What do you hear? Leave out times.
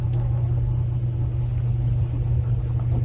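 A steady low hum, with faint rustling and small scuffs as young puppies and their mother move about on blankets.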